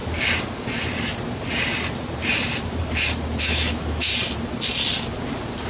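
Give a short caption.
Karve Christopher Bradley stainless steel safety razor, fitted with a C plate and a Voskhod blade, cutting four days of stubble through lather.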